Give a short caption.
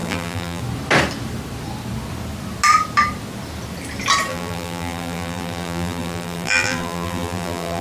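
Lab glassware clinking as a graduated cylinder and small glass jars are handled and set down on a glass benchtop: about eight sharp clinks at irregular intervals, a few ringing briefly.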